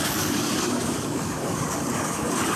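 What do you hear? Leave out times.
Freight cars of a long CSX train rolling slowly past at close range.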